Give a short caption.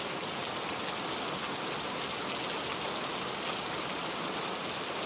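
Steady rain falling, an even hiss made of many small drops, with no change in strength.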